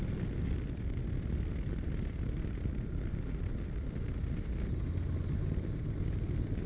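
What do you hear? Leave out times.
Honda NC700X motorcycle riding at speed: a steady rush of wind on the microphone over the low drone of its parallel-twin engine.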